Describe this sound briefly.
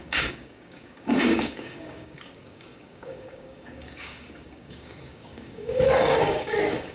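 Close-miked eating sounds of a man eating rice and curry with his hand: irregular wet chewing and lip smacks.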